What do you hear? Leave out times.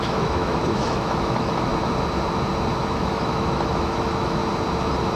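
Steady room tone of fan noise with a constant low hum and a faint high whine, with a few faint ticks.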